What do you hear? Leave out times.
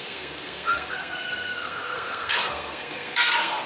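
Food sizzling while being stirred in a metal pan, the utensil knocking and scraping against the pan at irregular intervals, each knock ringing briefly.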